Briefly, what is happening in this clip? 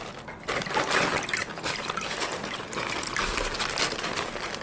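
A white stock bag crinkling and rustling as it is handled and filled with soaked glutinous rice poured from a steel measuring cup, a run of small rustles and light clicks.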